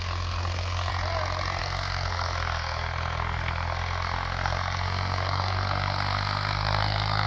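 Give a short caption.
Farmtrac 60 tractor's diesel engine running steadily under load as it pulls a tillage implement across a field.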